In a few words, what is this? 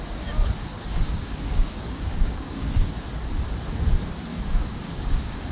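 crickets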